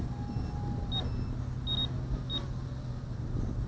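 Three short high beeps, the middle one longer, from the FPV racing drone's low-voltage warning, over a steady low rumble of wind. The pilot is pretty sure the beeping comes from the balance-plug power connector, which limits the current reaching the motors.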